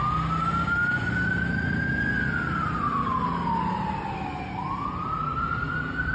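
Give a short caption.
Fire engine siren.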